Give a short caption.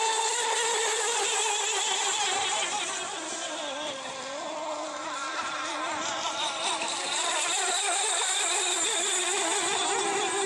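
Electric radio-controlled racing boats running flat out.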